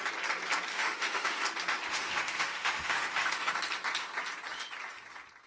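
Crowd applauding, fading out to silence near the end.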